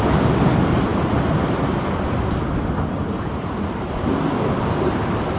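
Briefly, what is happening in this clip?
Sea surf washing against the rocks of a jetty, a steady rushing with wind on the microphone.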